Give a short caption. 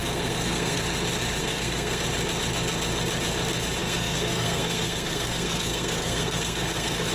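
A 3-ton Nordyne heat pump's outdoor unit running: the steady hum of its compressor and condenser fan.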